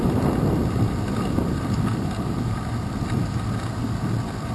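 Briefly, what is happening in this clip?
Steady low rumble of wind buffeting a handlebar-mounted GoPro Hero 2, mixed with road noise from a bicycle rolling over wet pavement.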